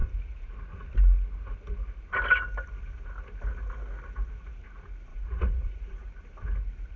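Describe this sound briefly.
Water rushing and slapping against the hull of an RS600 sailing dinghy under way, with wind buffeting the microphone.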